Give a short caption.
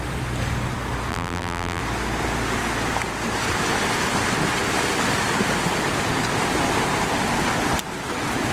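Flash-flood flow of muddy water laden with wood debris, a steady rushing and churning.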